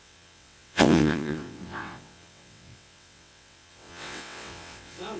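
A single shot from a Springfield Trapdoor Model 1884 rifle in .45-70, about a second in, its report echoing and trailing off over about a second.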